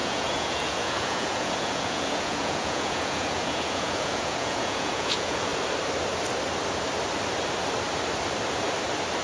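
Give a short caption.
Steady rush of a mountain river flowing over rocks, even and unbroken.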